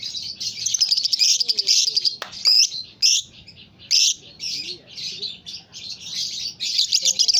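Fischer's lovebird chattering: fast, continuous high twittering in long runs, broken by short pauses about three seconds in and again about six and a half seconds in.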